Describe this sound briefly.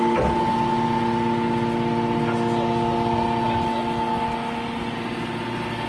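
Hydraulic scrap metal shaving baler running, its motor and pump giving a steady multi-tone hum.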